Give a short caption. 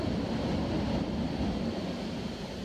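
Steady rush of surf breaking on the beach, swelling and easing slowly, with some wind on the microphone.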